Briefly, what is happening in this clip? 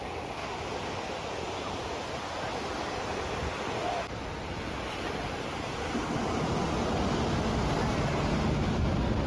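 Ocean surf and wind on the microphone.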